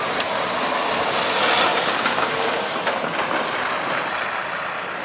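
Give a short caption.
A train running through the station.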